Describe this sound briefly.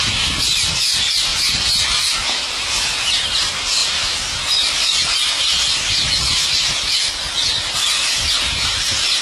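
A huge flock of green parakeets screeching and squawking together: a dense, unbroken din of overlapping shrill calls that swells louder at moments.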